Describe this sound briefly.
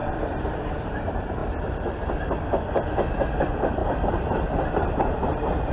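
Norfolk Southern freight train cars rolling past close by: a steady rumble of steel wheels on the rails with repeated clicks as the wheels cross rail joints.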